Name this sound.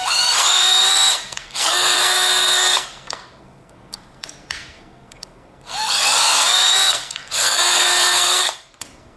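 drill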